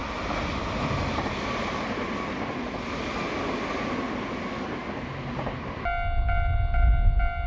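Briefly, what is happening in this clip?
Streamlined electric express trains passing close by, the rail noise and a gently falling motor whine swelling and fading as each goes by.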